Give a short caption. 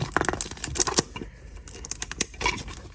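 Plastic shrink wrap being torn and peeled off a small metal trading-card tin. It crinkles in a rapid, irregular string of crackles.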